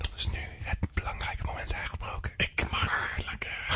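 A person whispering, breathy and broken up every fraction of a second.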